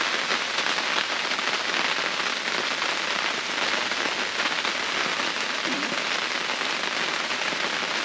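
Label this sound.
rain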